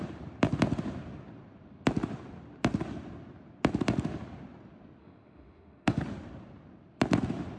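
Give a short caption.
Aerial fireworks bursting in a continuous display.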